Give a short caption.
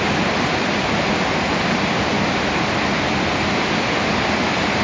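Steady rain falling on leafy trees: an even, unbroken hiss that holds constant throughout.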